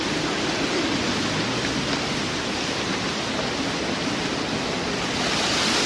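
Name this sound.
rainstorm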